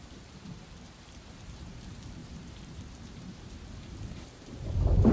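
Steady hiss of rain, then a low rumble of thunder swelling up about four and a half seconds in.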